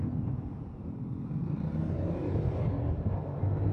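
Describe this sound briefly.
Kymco SZ150 motorcycle engine pulling away from a stop, its pitch rising as it accelerates, with road and wind noise.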